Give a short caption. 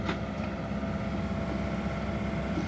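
John Deere 85D midi excavator's diesel engine running steadily while the boom, arm and bucket are worked, with scattered sharp clanks from the moving attachment.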